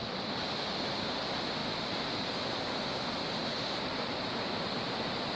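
Powerful waterfall and whitewater rapids rushing, a loud, steady, even sound of falling and churning water.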